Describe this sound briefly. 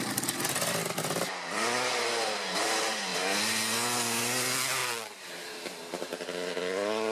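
Kawasaki KX500's 500cc single-cylinder two-stroke engine ridden hard: repeated revs that climb and drop back as the throttle is opened and shut, several in quick succession, with the sound cutting off and changing abruptly a few times.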